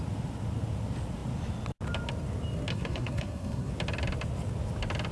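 Steady low outdoor rumble, like wind on the microphone, with two short rising chirps right at the start and a run of light clicks and crunches through the middle. The sound drops out completely for a moment twice.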